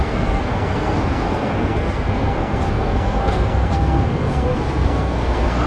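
City street ambience: a steady low rumble of traffic with a general hiss of street noise, the rumble growing a little stronger near the end.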